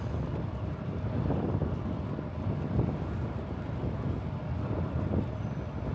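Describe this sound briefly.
Wind rumbling on the microphone of a chest-mounted camera while cycling, with road traffic noise.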